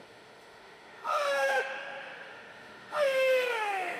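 A karate athlete shouting two loud calls about two seconds apart, each falling in pitch, the second longer: the kata announcement made before the performance begins.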